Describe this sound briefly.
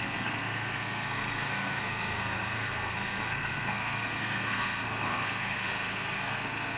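2004 Carlton SP4012 stump grinder running at a steady speed, its engine hum unchanging, with spells of higher hiss coming and going as the cutter wheel works at the stump.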